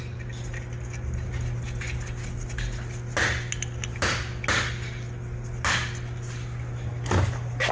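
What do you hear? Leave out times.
Sharp metal clicks and clinks as bolts are set into a submersible pump's bearing cover by hand.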